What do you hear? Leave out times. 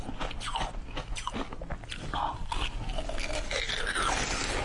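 Close-miked chewing and biting of a green cucumber-shaped treat.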